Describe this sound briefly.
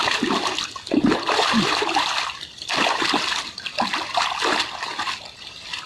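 Irregular splashing and sloshing of irrigation water in a flooded wheat field, stirred by a person working and stepping in the wet ground.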